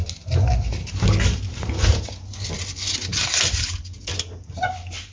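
A convent's wooden revolving torno being turned round, with low rumbles and knocks, bringing a plastic bag of cookies through the wall; a rustle about three and a half seconds in.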